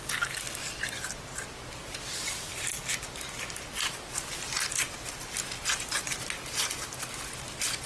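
Slime packed with tiny beads being squeezed and pulled by hand, giving irregular sharp crunchy crackles and clicks.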